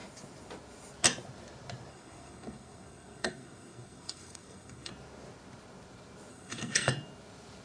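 A few faint clicks and taps as a 3D-printed TPU soft jaw with small magnets is handled and set onto the steel jaw of a bench vise: a sharper click about a second in, another a little past the middle, and a short cluster of taps near the end.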